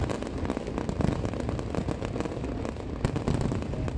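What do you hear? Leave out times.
Fireworks display: aerial shells bursting one after another in a dense, continuous run of deep booms and sharp crackling.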